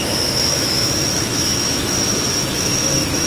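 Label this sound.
insect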